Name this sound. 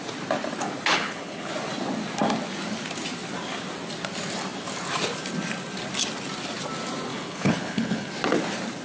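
handling noise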